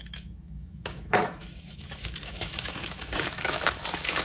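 Thin plastic film being slit and peeled off a cardboard tray of paint tubes: a sharp tick a little over a second in, then crinkling and tearing of the plastic from about two seconds in, growing denser toward the end.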